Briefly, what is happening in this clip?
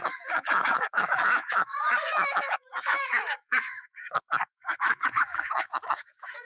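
A flock of domestic ducks, mallard-type and white Pekin, quacking non-stop at close range, with many short, rapid calls overlapping.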